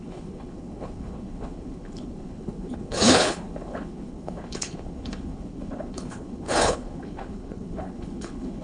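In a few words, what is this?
eating noodles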